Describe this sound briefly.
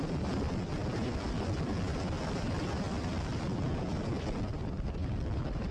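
Loud, steady rush of wind on a phone microphone mixed with engine noise aboard a fast-moving motorboat, heaviest in the low end.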